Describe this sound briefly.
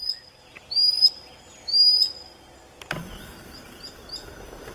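Common sandpiper calling.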